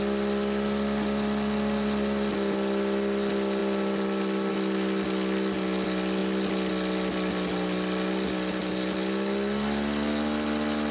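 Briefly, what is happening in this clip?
Cat D4C bulldozer's diesel engine running steadily.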